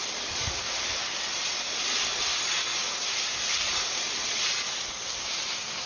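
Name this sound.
hose spray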